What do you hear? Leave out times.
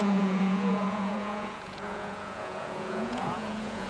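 Rally car engine running at high revs through a bend.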